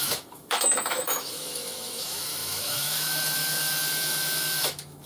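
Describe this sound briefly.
Cordless drill with a 16 mm bit fitted: a few clicks and rattles.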